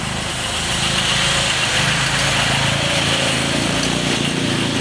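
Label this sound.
snowmobile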